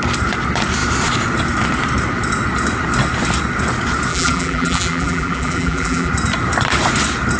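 Glossy pages of a CD album's photo book being turned by hand: a few light paper clicks, then a louder page flip and rustle near the end, over a faint steady high whine.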